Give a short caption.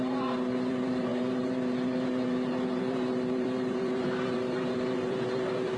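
A ship's horn sounding long, steady blasts as a warning while two vessels close on each other.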